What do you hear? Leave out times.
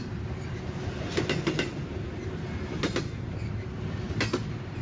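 Double-stack intermodal freight cars of a CSX train rolling past close by, with a steady rumble and a regular clickety-clack of wheels crossing rail joints.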